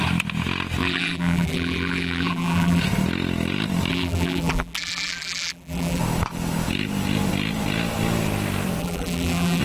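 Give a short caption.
Honda TRX250EX sport quad's single-cylinder four-stroke engine, fitted with a Wiseco piston, revving up and down as it is ridden hard, its pitch rising and falling with the throttle. The sound breaks off briefly several times.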